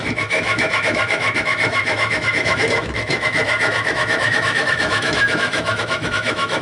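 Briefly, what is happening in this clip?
Carbide blade of a Kutz-All hand saw sawing through a steel bolt clamped in a vise: rapid back-and-forth rasping strokes of metal on metal, with two short pauses.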